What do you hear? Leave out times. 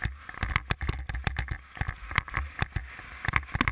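Arctic Cat 500 ATV ridden over gravel and dirt trails, its engine running under heavy wind buffeting on the action camera's microphone.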